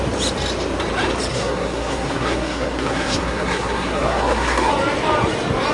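Indistinct background voices of people talking over a steady outdoor noise, with a few short clicks.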